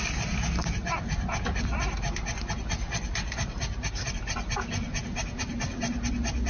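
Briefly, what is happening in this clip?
Nursing mother dog panting rapidly and steadily through her open mouth.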